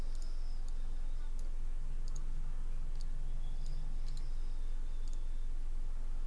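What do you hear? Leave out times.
Scattered computer mouse clicks, a dozen or so, some in quick pairs, over a steady low electrical hum.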